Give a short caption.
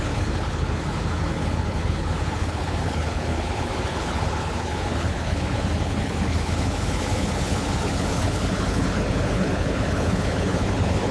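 Flight Design CTSW microlight's Rotax 912 engine and propeller running steadily on approach, heard inside the cabin as a dense drone with wind noise.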